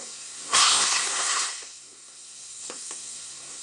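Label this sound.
belt sander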